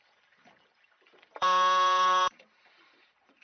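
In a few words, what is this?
horn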